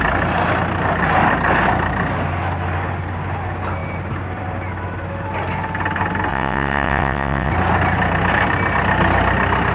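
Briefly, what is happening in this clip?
Diesel engine of a small Eicher tipper truck running, with a reversing alarm beeping over it in two spells.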